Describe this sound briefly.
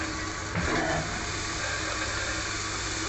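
Small steam locomotive standing in steam, with a steady hiss of steam escaping near its cylinders.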